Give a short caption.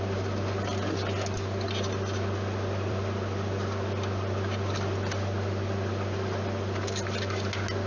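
Scattered light clicks and taps from handling tools on an MDF board, a tape measure and an aluminium spirit level.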